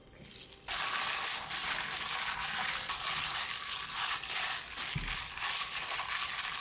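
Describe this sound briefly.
A hand in a thin disposable plastic glove kneading and squeezing ground beef in a glass bowl: a dense, crackly crinkling of the plastic mixed with the mashing of the meat.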